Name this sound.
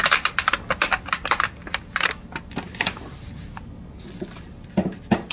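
clicking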